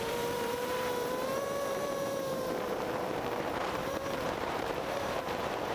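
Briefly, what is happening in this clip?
Mini racing quadcopter's brushless motors (2208, 2000 kV) and propellers whining, heard from its onboard camera, the pitch wavering up and down constantly with throttle changes, with repeated rushes of wind noise.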